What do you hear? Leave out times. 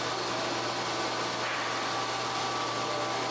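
Bosch PH3 packaging machine running: a steady hum with a few held tones.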